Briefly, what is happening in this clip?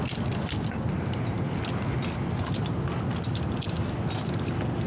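Metal climbing hardware on a tree climber's harness (carabiners and rope devices) clinking and jangling as the rope is handled.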